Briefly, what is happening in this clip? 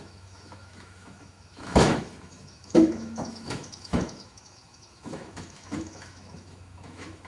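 Scattered knocks and thumps of a plastic Pelican Bass Raider 10E boat hull being shifted and strapped down in a pickup truck bed.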